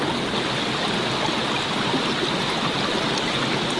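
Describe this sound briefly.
A shallow, rocky forest stream flowing and trickling over stones: a steady, even rush of water that does not change.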